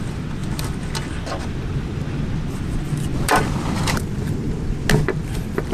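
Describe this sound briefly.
Kitchen knife knocking and scraping against a steel plate while cutting up plucked guinea fowl.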